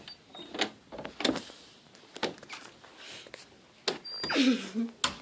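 Interior doorknob being turned and rattled, its latch clicking and the door knocking several times. About four and a half seconds in comes a louder, drawn-out sound that wavers in pitch.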